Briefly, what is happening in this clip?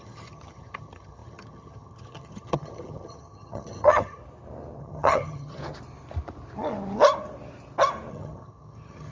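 A dog barking repeatedly.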